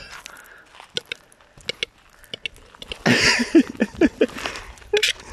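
Footsteps crunching on loose gravel, with scattered sharp clicks early on and a louder, rougher stretch of crunching and scuffling about three seconds in.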